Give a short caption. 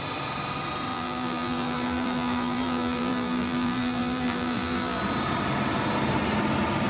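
Hydraulic power unit of a vertical cardboard baler running with a steady hum.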